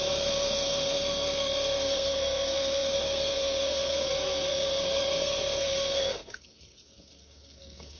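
Electric starter cranking a 1966–67 Mercury 950SS inline-six outboard for about six seconds, a steady whine that spins up at the start, then cuts off suddenly without the engine catching. The owner finds no fuel reaching the carburettor venturis. Afterwards, water from a hose splashes on the lower unit.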